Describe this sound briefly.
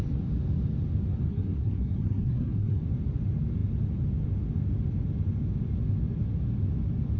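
Steady low rumble of airliner cabin noise, engines and airflow heard from a window seat over the wing, during the descent toward landing.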